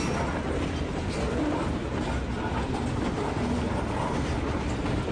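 A long string of N scale model ore cars rolling along the track: a steady rattling rumble of small wheels on rail, with faint clicks.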